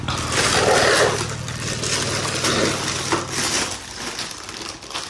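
Clear plastic bags rustling and crinkling as toy trucks in their packaging are handled, over a steady low hum that stops about three and a half seconds in.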